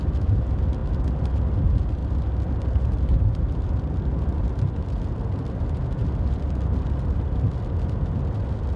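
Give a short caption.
Car driving through heavy rain, heard from inside the cabin: a loud, steady rumble of road and engine noise with rain pattering on the windshield and roof.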